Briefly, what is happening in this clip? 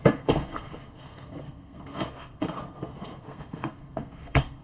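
Cardboard case and metal card tins handled and unpacked: a string of irregular clicks, taps and knocks with brief scrapes, as tins are lifted out and set down on a glass counter and a tin lid is worked open.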